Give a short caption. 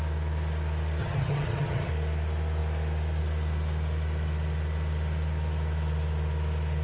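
Kioti DK40se tractor's diesel engine running at a steady speed while it moves a sawmill trailer.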